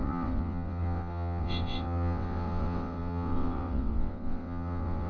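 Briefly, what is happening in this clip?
Motorcycle engine running on the move, its pitch rising and falling with the throttle a few times.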